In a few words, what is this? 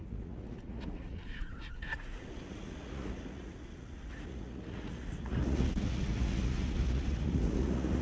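wind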